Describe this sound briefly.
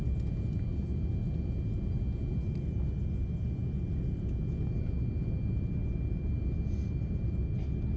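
Steady low rumble of engine and airflow noise inside an airliner cabin on final approach, with a faint steady high whine above it.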